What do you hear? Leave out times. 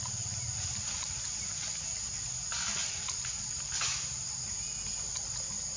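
Steady high-pitched insect chorus over a low rumble.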